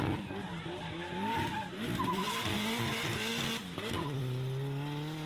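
Nissan Silvia S15's turbocharged SR20DET four-cylinder revving up and down through a drift, with the tyres screeching in short squeals. Near the end the engine holds a steady rising pull, growing fainter as the car drives away.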